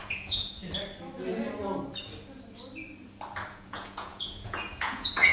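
Table tennis ball clicking off paddles and the table during a rally: a run of sharp, irregularly spaced taps, with voices talking over them.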